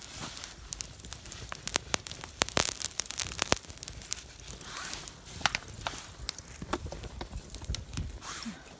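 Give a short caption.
Lump charcoal and flames in a portable sheet-steel mangal crackling and popping at irregular intervals as the coals catch.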